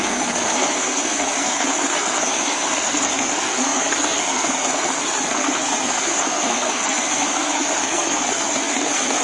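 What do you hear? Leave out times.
Shallow rocky stream running over stones, a steady rush of water with a steady high buzz over it for the first two-thirds.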